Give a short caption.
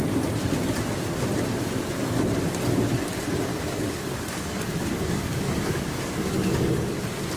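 Steady rain falling on a lake's surface, with rolling thunder rumbling under it in several swells.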